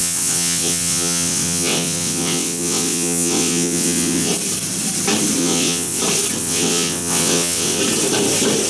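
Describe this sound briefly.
Green vegetables stir-frying in a hot wok: a steady sizzle and hiss of steam, broken by scattered short clicks of metal on the wok, over a steady low hum.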